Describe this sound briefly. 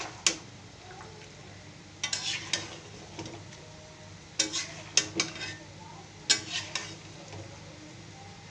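A cooking spoon stirring chicken and potato curry in a metal kadai, with irregular clinks and scrapes of the spoon against the pan over a steady low frying hiss.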